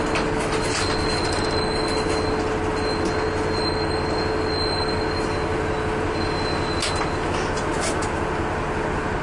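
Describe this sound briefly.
City bus heard from inside the cabin while driving: the engine's drone slowly falls and rises in pitch as it speeds up and slows, over steady road noise, with a few clicks and rattles.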